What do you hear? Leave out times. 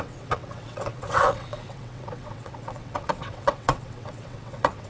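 A hand screwdriver driving Phillips screws into the plastic case of a flip-display alarm clock: irregular small clicks and taps of the driver and plastic.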